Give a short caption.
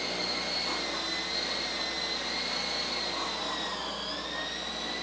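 Small electric coaxial RC helicopter in flight: the motors and rotors give a steady high whine. Its pitch dips and recovers several times as the throttle and controls are worked.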